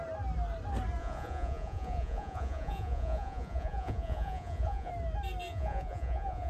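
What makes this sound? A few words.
siren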